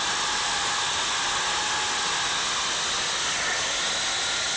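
Portland 14-inch electric chainsaw running under load, its chain cutting through a log: a loud, steady motor whine and chain rasp.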